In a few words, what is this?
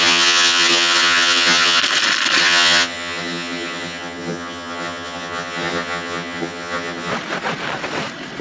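frying chicken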